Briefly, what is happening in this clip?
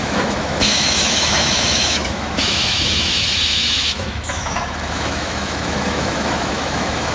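Palletizing robot at work.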